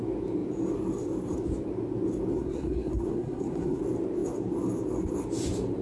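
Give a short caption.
Asxma glass dip pen's glass nib scratching faintly across sketchbook paper as it writes and draws an ink line, with a few light clicks over a low steady hum.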